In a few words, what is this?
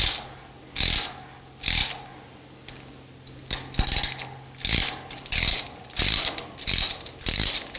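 ratchet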